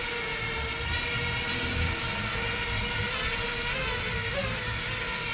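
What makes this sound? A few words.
quadcopter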